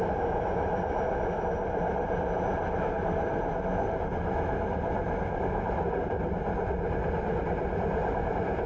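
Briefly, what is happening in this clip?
Hankyu 9300 series electric train with Toyo IGBT-VVVF traction, heard from inside the car while running between stations: a steady loud rumble of wheels and motors.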